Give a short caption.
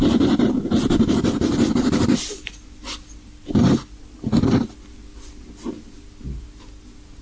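Graphite pencil writing on lined paper close to the microphone: irregular bursts of scratchy strokes with short pauses between them.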